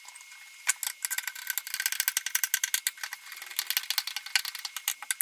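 A ratcheting screwdriver clicks rapidly and irregularly as it turns a screw in a bronze rudder collar, starting about half a second in.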